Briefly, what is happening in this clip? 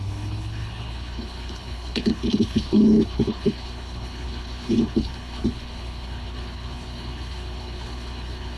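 Hard drive with corrupted disk firmware running.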